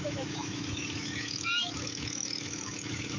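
Motor rickshaw engine running steadily as it drives, heard from inside the open cabin as a constant low hum and rumble. Brief voices come near the start and about one and a half seconds in.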